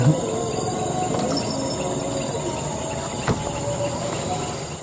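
Steady high-pitched chorus of evening insects, with one sharp click about three and a half seconds in.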